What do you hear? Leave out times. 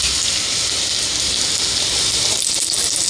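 Breaded cutlets shallow-frying in hot oil in a kadai: a steady sizzle with scattered crackles and spits.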